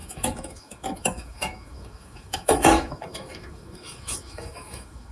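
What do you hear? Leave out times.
Scattered clicks, taps and light scrapes of a pressed-steel toy truck's body panel being handled and fitted onto its chassis by hand.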